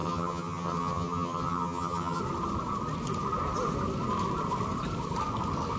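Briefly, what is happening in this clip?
Chorus of many caged zebra doves (perkutut) cooing at once, their overlapping coos merging into one steady, warbling hum, over a low background rumble.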